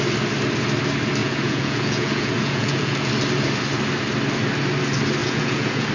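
A steady low hum of room background noise, with a few faint light rustles and ticks over it.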